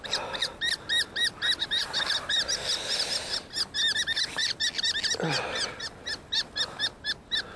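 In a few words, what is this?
kestrel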